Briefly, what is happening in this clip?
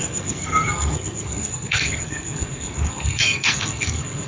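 Crickets chirping: a steady, rapid high-pitched trill, faint, with a few soft clicks.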